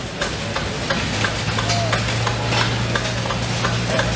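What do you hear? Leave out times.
Keck-Gonnerman steam traction engine running: a steady low hum under a hissing, sizzling noise, peppered with many short clicks and ticks.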